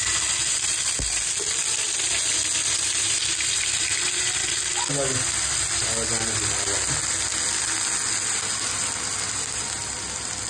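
Ginger-garlic paste sizzling in hot oil in a frying pan: the sizzle starts as the paste hits the oil and keeps up steadily. A single sharp knock about a second in.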